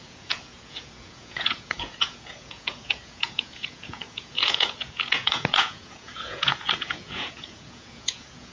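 Irregular plastic clicks and rattles from a small toy RC car being handled as its AA battery compartment cover is fitted back on, with a busier, louder cluster of clicks about halfway through.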